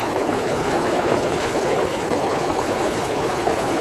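Steady, even rushing of flowing river water, with no breaks or changes.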